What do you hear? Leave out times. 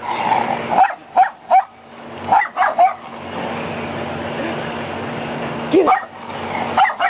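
Small puppy barking in quick runs of sharp barks.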